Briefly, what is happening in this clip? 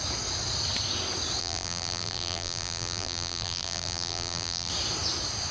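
Insects, likely crickets, keep up a steady high-pitched drone.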